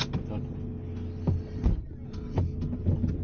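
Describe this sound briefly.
Campervan engine idling, with scattered clicks and knocks.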